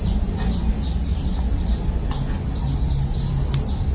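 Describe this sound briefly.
Insects trilling in a steady, unbroken high-pitched buzz, an outdoor cricket chorus.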